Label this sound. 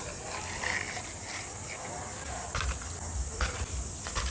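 fruit on tray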